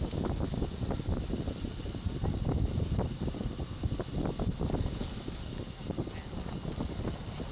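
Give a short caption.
Wind buffeting the microphone of a handheld gimbal camera on a car moving along a bumpy dirt road, mixed with the car's rumble and many knocks and clicks from the rough ride.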